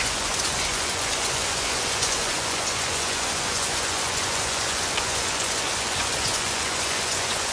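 Steady rain falling, an even patter with a few single drops standing out.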